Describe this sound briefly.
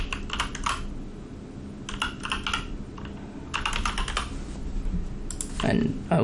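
Typing on a computer keyboard: short runs of keystrokes with brief pauses between them, as an email address is typed in.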